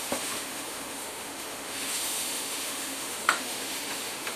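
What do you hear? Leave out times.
Taro root pieces sizzling in oil in a kadai as a ladle stirs them.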